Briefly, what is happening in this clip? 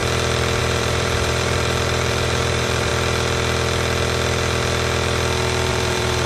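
Compressor nebulizer running steadily: an unchanging electric buzz from its piston compressor, with the hiss of air through the nebulizer.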